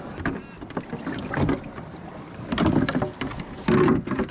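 A kayak's pedal drive being fitted into its drive well: a run of knocks and clunks, the loudest about three and a half seconds in.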